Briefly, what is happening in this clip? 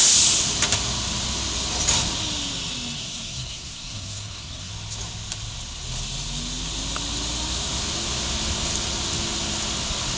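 Mack MR cab-over garbage truck's diesel engine revving up and down under the McNeilus rear loader's packer hydraulics while the blade cycles the hopper load into the body.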